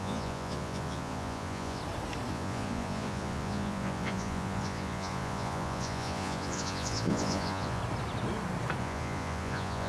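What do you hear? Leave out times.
A few sharp metal clinks of engine parts and tools being handled over a disassembled engine, against a steady low hum.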